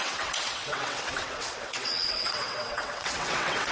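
Table tennis ball being hit back and forth in a rally: about a dozen sharp ticks of ball on bats and table, the loudest about half a second in. A brief high squeak about two seconds in.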